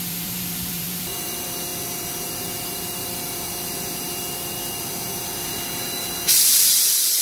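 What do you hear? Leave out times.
Hwacheon SMART Ua vertical machining center running through its probing and tool-measuring cycle, a steady hum and hiss with faint steady tones.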